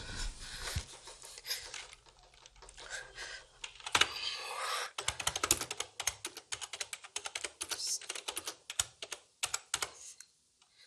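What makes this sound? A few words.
computer keyboard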